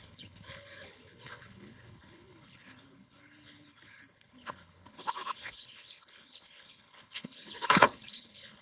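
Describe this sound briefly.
A herd of domestic goats bleating.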